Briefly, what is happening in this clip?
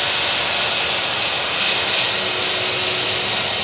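Airbus A320's jet engines running at taxi thrust: a steady whine over a strong, even hiss.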